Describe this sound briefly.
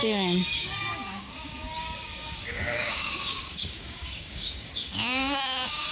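A flock of sheep and young lambs bleating over and over, with many short, wavering calls overlapping one another.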